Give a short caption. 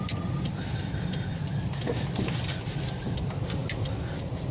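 A car driving, heard from inside the cabin.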